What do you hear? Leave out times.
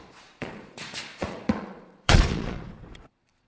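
Off-screen scuffle: a rapid, irregular run of thumps, knocks and blows.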